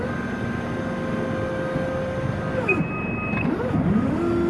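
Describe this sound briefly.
Electric-hydraulic drive of a JMG MC32S battery-electric mini crane whining as the boom moves.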